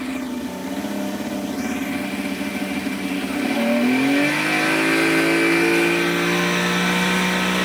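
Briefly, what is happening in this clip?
Motorboat engine towing a banana boat.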